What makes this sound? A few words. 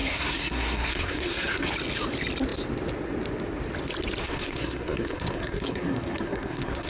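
water pouring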